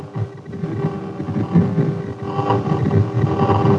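AN/TPS-25 ground surveillance radar's Doppler audio return played through its speaker: an uneven, fluttering rumble over a steady hum. It is the characteristic return of light wheeled vehicles moving on a road.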